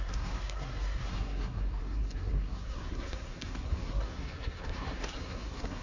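Steady rumbling noise of wind buffeting the microphone, with the sea underneath.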